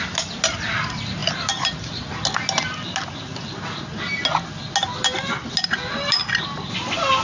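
Metal spoon clinking and scraping against a ceramic bowl in irregular sharp taps as a tamarind sauce with shallots and chilies is stirred. Chickens cluck now and then in the background.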